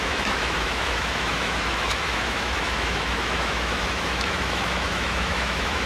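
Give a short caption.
A steady, even hiss, with a low hum underneath and a few faint clicks scattered through it.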